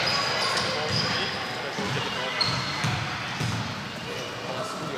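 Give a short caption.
Basketball dribbled on a hardwood gym floor, with repeated bounces echoing in the large hall while voices call out over the play.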